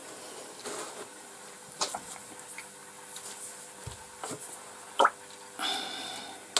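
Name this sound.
breath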